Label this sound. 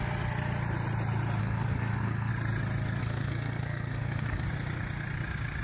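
utility vehicle engine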